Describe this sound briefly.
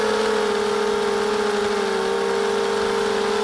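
Mini 260-size FPV quadcopter's four DYS 1806 2300KV brushless motors driving Gemfan 5030 propellers, heard from the camera on the quad.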